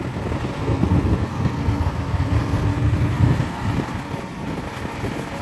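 Remote-controlled excavator and bulldozer at work: small motors and gears running, with an on-and-off steady hum over rough, uneven rumbling and clatter.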